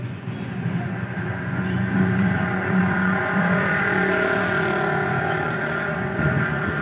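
A motor vehicle's engine passing on the road, growing louder to a peak partway through and then fading away.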